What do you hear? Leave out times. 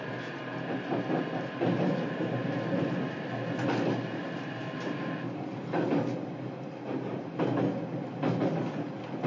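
Running sound heard inside a JR Kyushu 817 series electric multiple unit, car KuMoHa 817-23.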